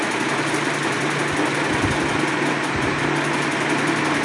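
Steady machine hum and whir, like a small motor running, with a low even drone.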